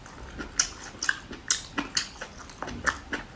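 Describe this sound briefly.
A person chewing and biting food close to the microphone: many short, irregular wet clicks and smacks, with some crunching.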